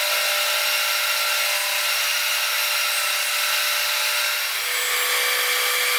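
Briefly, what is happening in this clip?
Table saw ripping thin strips of wood along the fence: a steady whine of the spinning blade cutting wood. There are several passes one after another.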